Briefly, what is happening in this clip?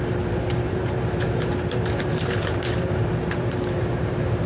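Cellophane wrappers on popcorn balls crinkling and crackling as a hand presses and handles them.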